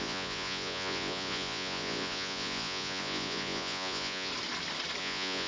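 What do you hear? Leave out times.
Steady running water, a constant trickling flow.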